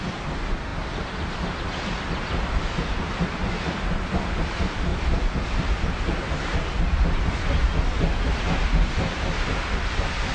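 Steam locomotive 50 3648, a two-cylinder 2-10-0 freight engine, working hard up a grade as it approaches. Its exhaust beats and steam hiss grow louder toward the end.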